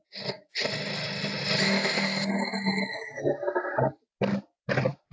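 Impact driver fitted with a DeWalt Impact Clutch adapter driving a self-drilling screw through galvanized sheet steel into steel tubing, with the adapter's clutch engaged, running for about three seconds and then stopping. A few short clicks come before and after the run.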